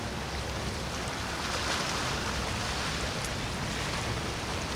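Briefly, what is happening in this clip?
Steady outdoor noise of wind buffeting the microphone over the sound of water and waves, with a low, uneven rumble and no distinct engine tone.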